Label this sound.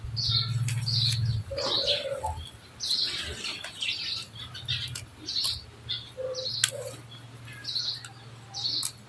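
bird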